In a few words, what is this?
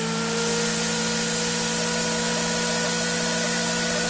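hiss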